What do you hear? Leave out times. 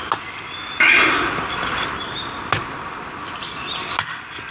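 A knife chopping into small blocks of wood on a log stump, splitting and trimming pieces of a small log.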